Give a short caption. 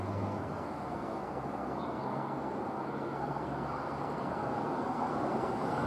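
Road traffic.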